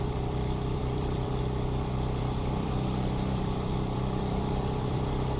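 Polski Fiat 126p's air-cooled two-cylinder 650E engine running at a steady cruise with a failed muffler, giving a loud, steady, low exhaust drone.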